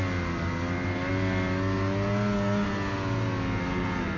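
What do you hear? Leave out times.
Snowmobile engine running under way, its pitch rising and falling again and again as the throttle is worked.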